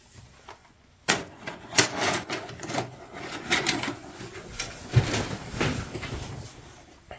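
A VHS cassette being pushed into a VCR and loaded: a run of plastic clicks, knocks and rattles, with one heavier clunk about four and a half seconds in.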